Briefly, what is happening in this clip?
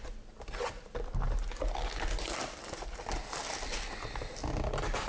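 Plastic wrapping crinkling and tearing as sealed trading-card boxes are unwrapped and opened, with cardboard and packs rustling in the hands and a few dull knocks of boxes being set down.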